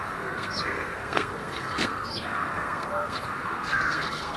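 A large flock of birds calling over one another in a steady, dense chorus, with a few higher, sharper calls and several brief clicks.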